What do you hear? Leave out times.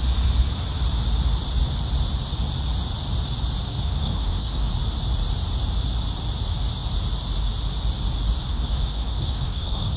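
Steady high-pitched chirring of insects, with a low rumble underneath.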